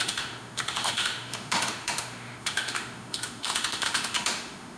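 Typing on a computer keyboard: several bursts of quick keystrokes with short pauses between them.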